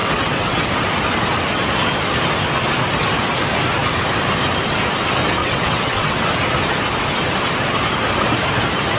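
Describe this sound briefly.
Steady rain falling, an even sound that holds without a break.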